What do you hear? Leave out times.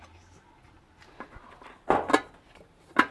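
Metal pot lid clanking against a cooking pot as it is handled and set in place.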